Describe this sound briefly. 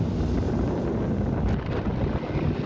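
Boat's open, carbureted inboard engine running steadily under way, with water rushing past the hull and wind on the microphone.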